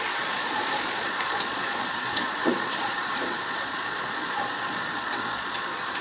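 Hot oil in a cast iron pan hissing steadily as a fried selroti (rice-flour ring bread), now cooked, is lifted out with metal tongs, with a few light clicks.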